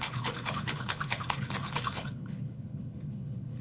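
A flour-and-cold-water slurry being shaken hard in a small lidded jar, a fast even rhythm of strokes that stops a bit over two seconds in.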